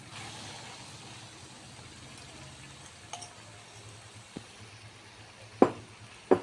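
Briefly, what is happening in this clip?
Red spice paste sizzling softly in oil in a metal pan as minced meat is added.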